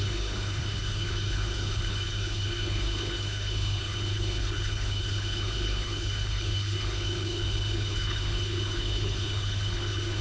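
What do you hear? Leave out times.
Metal-working lathe running with its chuck spinning freely and no cut yet: a steady hum from the motor and freshly oiled headstock gears.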